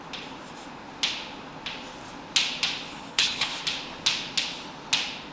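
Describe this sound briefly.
Chalk tapping and scraping on a blackboard as marks are drawn.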